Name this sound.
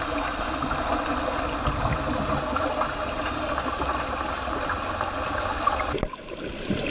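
water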